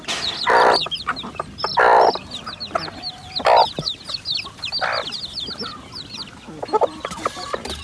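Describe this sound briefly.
Filipino native chickens clucking.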